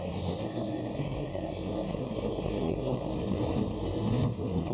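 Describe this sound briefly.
Small motorcycle engine running steadily while riding at road speed, with wind and road noise.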